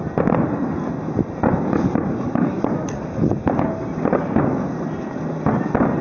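Starmine fireworks barrage: aerial shells bursting in quick irregular succession, two or three booms a second, overlapping and echoing.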